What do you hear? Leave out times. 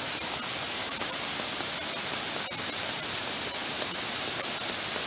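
Heavy downpour hissing steadily, with floodwater running across a paved path.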